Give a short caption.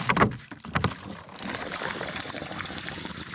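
Crackles and knocks of a plastic one-gallon water jug being handled.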